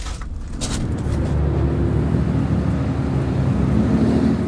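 A few footsteps on gravel, then a steady low engine rumble from a motor vehicle that holds for several seconds before cutting off at the end.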